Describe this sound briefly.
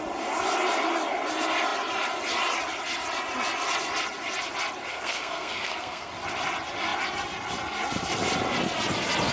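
Model jet turbine of a radio-controlled Eurofighter Typhoon in flight: a steady turbine whine over a rushing hiss.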